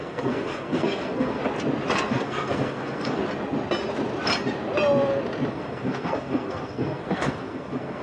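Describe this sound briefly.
Railway passenger coaches rolling past close by, their wheels clacking irregularly over rail joints with a brief squeal.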